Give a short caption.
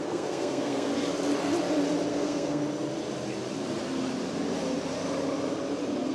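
A pack of Late Model stock car V8 engines running hard around the oval: a steady, loud drone whose engine notes rise and fall as the cars go past.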